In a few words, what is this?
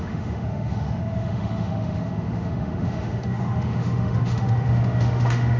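hum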